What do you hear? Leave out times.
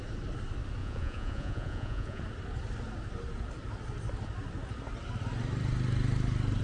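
Downtown street traffic: car and motorcycle engines running and passing in a steady low rumble that swells and eases as vehicles go by.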